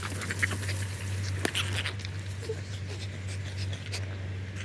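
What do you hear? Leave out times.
French bulldog panting and snuffling, with short scratchy scuffs of paws in sand, over a low steady hum.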